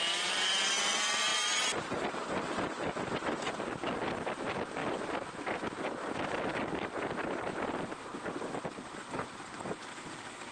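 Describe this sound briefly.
Moped engines running, cut together from several clips: a long rough stretch of engine noise.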